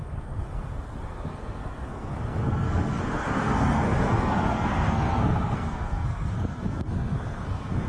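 Wind buffeting the microphone with a gusty low rumble, while a passing vehicle swells up and fades away through the middle.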